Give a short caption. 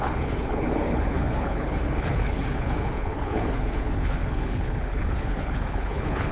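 Wind buffeting the microphone over the wash of the sea and boat noise on a fishing boat.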